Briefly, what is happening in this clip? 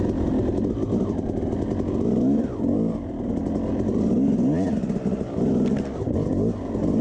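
Yamaha YZ250 two-stroke dirt bike engine heard on board while riding a trail, revving up and falling back over and over as the rider works the throttle and gears.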